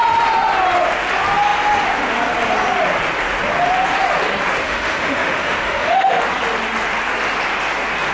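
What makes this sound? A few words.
audience applause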